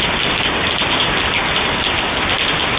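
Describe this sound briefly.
Steady hiss of falling rain with irregular sharp ticks of drops landing close by, heard through a Ring Video Doorbell Pro's microphone.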